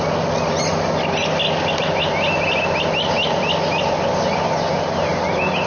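A bird calling in a quick run of short, high chirps, about five a second, over steady outdoor background noise, with a few more chirps near the end.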